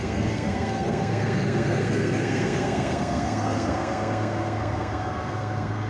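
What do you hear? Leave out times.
DR1A diesel multiple unit pulling out, its diesel engine droning with a steady low hum over the rumble of wheels on the rails.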